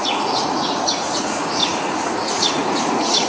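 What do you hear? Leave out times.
Eurasian tree sparrows chirping: many short, high chirps, some single and some in quick clusters, over a faint steady background rumble.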